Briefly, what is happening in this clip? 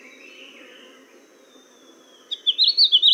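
Birdsong.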